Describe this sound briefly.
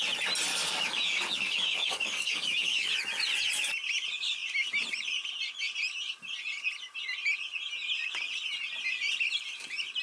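A brood of young Easter Egger chicks peeping continuously in many overlapping high chirps.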